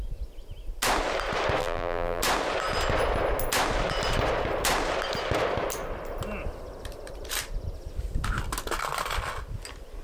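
Bear Creek Arsenal AR-15-style rifle fired in slow, aimed semi-automatic shots, about six or seven, each a second or so apart, starting just over half a second in, with each report echoing briefly.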